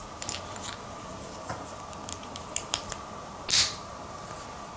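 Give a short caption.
K'nex plastic rods snapping into connectors by hand: two sharp clicks.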